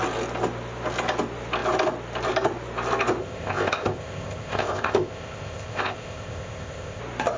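Wrench turning the M20 threaded rod of a homemade steel bar clamp as it is tightened onto a glued wooden panel: a run of short metallic clicks and creaks, about one every half second, then a single sharp clack near the end.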